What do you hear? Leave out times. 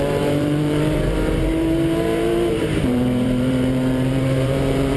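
BMW's engine heard from inside the cabin under hard acceleration.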